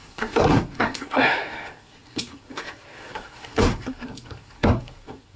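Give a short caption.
Wood chisel cutting a groove into a timber upright.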